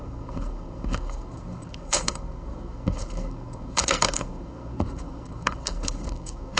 Sound effects > Objects / House appliances
WOODImpt-Blue Snowball Microphone, CU Sticks, Popsicle, Drop Nicholas Judy TDC
Popsicle sticks dropping.
Blue-brand, Blue-Snowball, drop, foley, popsicle, stick